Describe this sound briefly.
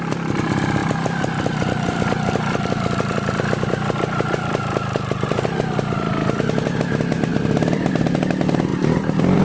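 Trials motorcycle engine running and being revved as the bike is ridden up a steep, rocky hillside section. The revs rise and fall with the throttle throughout.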